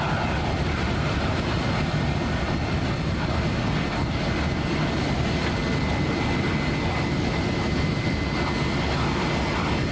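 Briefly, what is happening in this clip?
Jet engines of Boeing 737 airliners running at low taxi power: a steady rumbling noise with a thin, high, steady whine.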